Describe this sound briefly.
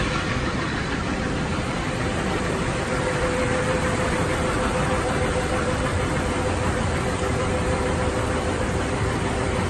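Yongwon SP300 Super Cone Crusher running at 1050 rpm in operation, with its belt conveyor carrying crushed stone: a loud, unbroken mechanical din with a faint steady hum through it.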